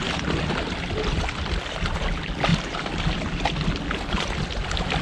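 Water splashing and lapping around a kayak being paddled on choppy lake water, with a low rumble of wind on the microphone. The sound cuts out abruptly near the end.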